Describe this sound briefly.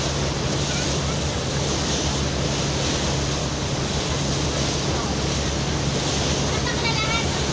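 Motor boat under way: a steady low engine hum under the rush of water along the hull and wind on the microphone.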